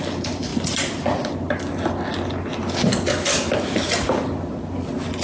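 Lid of a plastic sauce tub being worked open by hand: a scatter of short, sharp plastic clicks and snaps at irregular intervals, one of the louder ones near the end.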